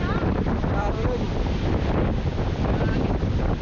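Strong storm wind buffeting the microphone, a steady low rumbling rush with gusts, during a typhoon-driven monsoon.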